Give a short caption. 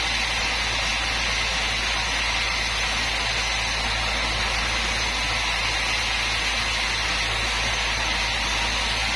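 Band sawmill blade running steadily through a large log of old mahogany, a constant high cutting whine over the low hum of the machine.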